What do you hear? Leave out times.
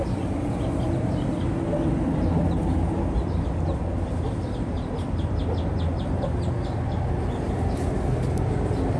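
Chickens clucking.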